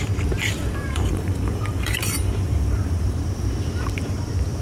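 Steel serving spoon clinking against stainless steel pot and bowl while curry is ladled out: a few light clinks, the loudest a quick double clink about two seconds in.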